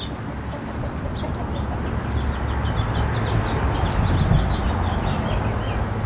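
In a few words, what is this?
rooster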